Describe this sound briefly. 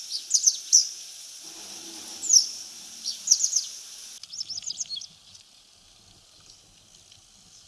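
Japanese wagtail singing.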